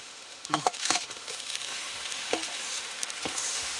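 Food sizzling in a hot pan, louder from about a second in, while a metal spoon strikes the pan about five times, each strike ringing briefly.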